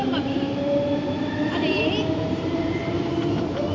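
Siemens/Matra VAL 208 PG rubber-tyred automated metro train running through a tunnel, heard from inside at the front. Its motor whine rises slowly in pitch over a steady rolling noise.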